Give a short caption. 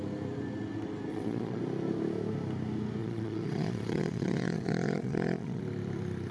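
Engine of an off-road SUV wading through deep water, running under load with its pitch rising and falling as the driver works the throttle.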